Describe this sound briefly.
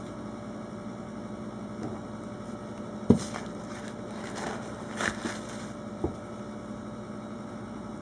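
Handling noise at a wooden wire soap cutter.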